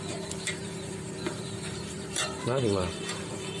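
A few sharp metallic clicks from hands handling an overlock machine's needle and presser-foot mechanism, a faint pair about half a second in and a stronger one a little after two seconds, over a steady low hum.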